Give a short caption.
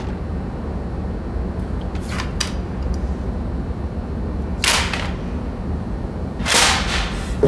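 Things being handled and rummaged in a cardboard box: several short knocks and rustles.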